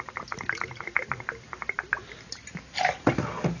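Pisco pouring from its bottle into a metal jigger: a faint, rapid run of small glugging ticks that stops about three seconds in.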